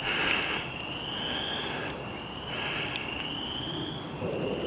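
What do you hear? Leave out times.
An animal calling outdoors.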